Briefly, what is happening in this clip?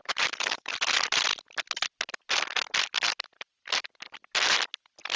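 Storm-force wind gusting against an outdoor security camera's microphone, heard as irregular bursts of rushing noise with short silent gaps between them.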